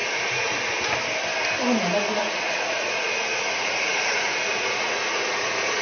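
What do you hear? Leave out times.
Handheld hair dryer blowing steadily as it dries a wet puppy's coat.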